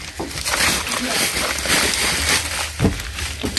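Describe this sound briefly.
Packaging being opened by hand: a continuous rustling and crinkling, with scattered sharp clicks and snaps.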